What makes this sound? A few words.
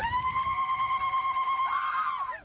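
voice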